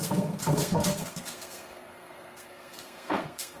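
A plastic stencil being peeled up off wet chalk paste, crackling and clicking for about the first second and a half, then quiet apart from one short click near the end.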